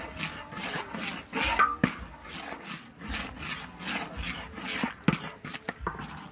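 Metal spatula scraping and stirring a chili paste around a metal wok, a steady run of scrapes at about three strokes a second.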